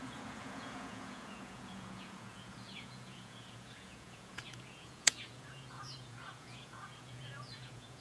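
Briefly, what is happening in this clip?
Small songbirds chirping repeatedly in short calls.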